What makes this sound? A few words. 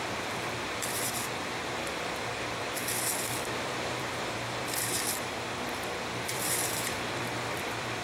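sand flux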